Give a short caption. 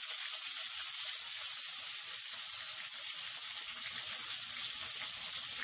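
Spring onion greens and green chillies sizzling in hot oil in a kadai: a steady frying hiss.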